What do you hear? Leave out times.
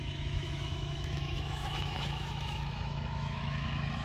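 Distant engine drone from a Suzuki Carry mini truck and the tow-behind rough-cut mower it is pulling across a field.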